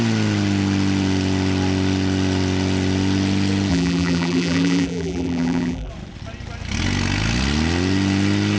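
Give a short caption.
Portable fire pump engine running at high revs, driving water through the attack hoses.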